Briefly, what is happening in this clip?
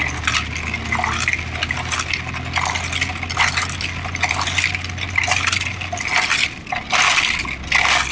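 A Bruder toy concrete mixer and the gravel around it being handled: many small, irregular clicks and clinks of hard plastic and pebbles, over a faint low hum.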